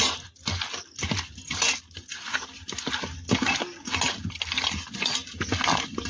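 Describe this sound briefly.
Raw fish pieces being hand-mixed with salt and turmeric in a steel bowl: irregular wet squelches, with bangles and fish clinking against the metal bowl.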